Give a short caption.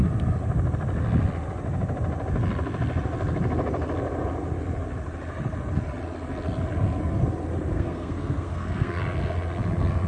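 Bell 206B-3 JetRanger III helicopter hovering low and setting down on its skids, its turbine engine and two-blade main rotor running steadily.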